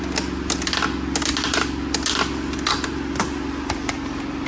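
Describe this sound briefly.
Toy packaging being unwrapped by gloved hands.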